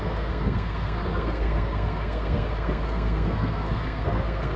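Small motorboat under way: a steady engine drone mixed with a rush of wind and water splashing along the hull.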